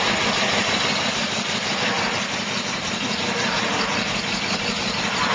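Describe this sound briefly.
A 1964 Chevy pickup's engine running as the truck drives up the road towards the listener and pulls up close. It grows louder as the truck nears, with a couple of brief swells early on.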